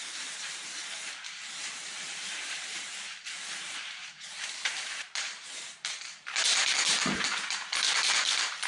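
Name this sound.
spray can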